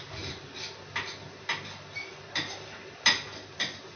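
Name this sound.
clicks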